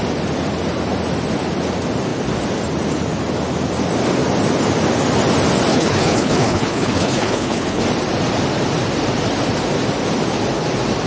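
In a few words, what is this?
ambient noise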